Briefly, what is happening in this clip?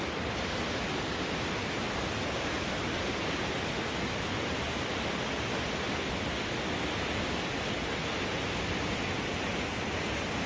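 Fast mountain river rushing over rocks in white water: a steady, even rush of water.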